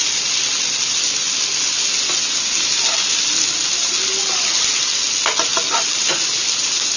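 Masala-marinated small fish shallow-frying in a little oil in a nonstick pan, a steady sizzle. A metal spatula clicks and scrapes against the pan several times about three-quarters of the way in as the pieces are turned over.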